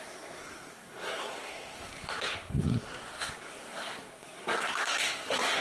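Footsteps walking, with a low thump about two and a half seconds in and louder scuffing steps near the end.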